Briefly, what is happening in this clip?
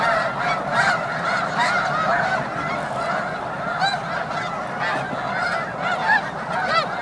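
A huge flock of snow geese calling on the water in a dense, continuous chorus of honks.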